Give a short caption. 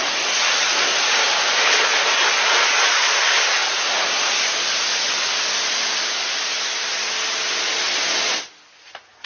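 Pressure washer jet spraying onto a car's plastic wheel-arch liner, rinsing off the applied cleaner.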